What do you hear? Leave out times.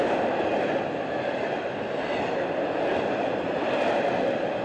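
Double-stack intermodal freight train's container cars rolling past close by: a loud steady noise of steel wheels on rail, with clickety-clack as the wheels pass over rail joints.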